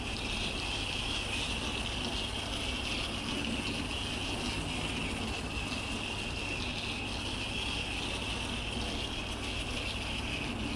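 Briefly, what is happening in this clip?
Wind-up Capsule Plarail Thomas toy train running on plastic track.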